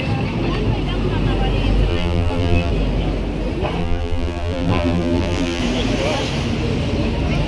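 Busy city street ambience: a steady low rumble of traffic with passers-by talking around.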